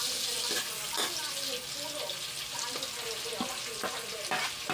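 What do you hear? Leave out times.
Shrimp frying in oil in a metal wok, a steady sizzle, while a metal spatula stirs and scrapes them and clinks against the wok.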